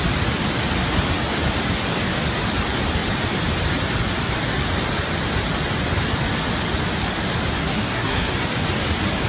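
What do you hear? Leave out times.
A torrent of muddy floodwater rushing past close by: a steady, loud, even rush with no breaks.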